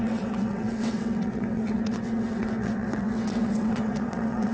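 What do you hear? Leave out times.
Steady low hum of store background noise.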